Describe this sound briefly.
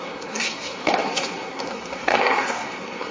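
Tennis ball hit back and forth with racquets in a baseline rally on a hard court.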